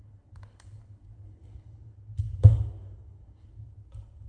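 Small plastic parts and screws being handled while a camera's tilt-motor assembly is dismantled: a few faint clicks and one sharp knock about two and a half seconds in, over a low steady hum.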